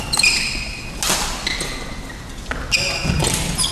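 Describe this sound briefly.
Badminton rally: sharp racket strikes on the shuttlecock at irregular intervals and short high squeaks of court shoes on the wooden floor, with a low steady hum underneath.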